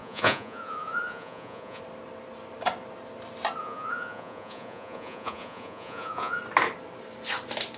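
Masking tape being pulled off the roll, torn and pressed down by hand, heard as a few sharp rips and clicks. Between them come short rising chirps every two or three seconds over a faint steady hum.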